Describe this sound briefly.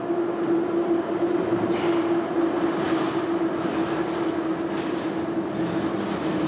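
Kyiv metro train running past at close range: a steady whine that sinks slightly in pitch over a rumble, with scattered clacks from the wheels over rail joints.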